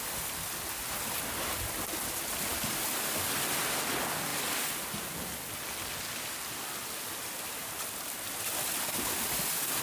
Sound effects > Human sounds and actions
Beach to road
Starting from the quiet, natural coastline of Saména, the soundscape is peaceful, with only waves and birds. As you walk inland through the village, the noise gradually increases. Near the main road, traffic sounds dominate, marking a clear shift from calm nature to urban activity.
Marseille, Sound-Urban-Nature, University